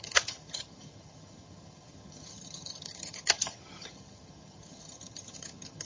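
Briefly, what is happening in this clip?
Scissors cutting paper.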